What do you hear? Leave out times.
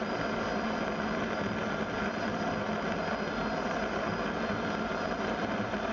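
AV-8B Harrier jet noise from Rolls-Royce Pegasus turbofans: a loud, steady rushing with several high whining tones on top, heard from the open cockpit on the flight deck.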